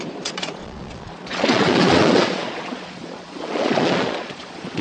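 Small waves washing up the beach, swelling and fading twice about two seconds apart. A few light clicks near the start come from the wooden push-net frame being handled.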